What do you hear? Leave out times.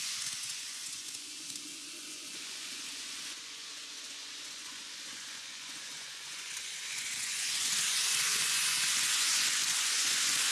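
TOMIX N-gauge 733-3000 series model train running on superelevated ballasted plastic track.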